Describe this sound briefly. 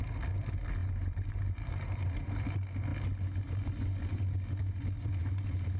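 Steady loud low rumble of wind and road vibration picked up by a camera mounted on a bicycle's seat post while riding on wet pavement.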